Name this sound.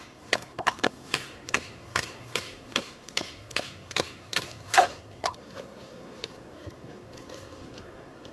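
taps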